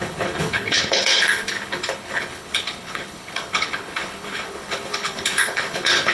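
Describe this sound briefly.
Irregular small metallic clicks and taps from screws being turned by hand and the steel belt guard being handled on the bandsaw.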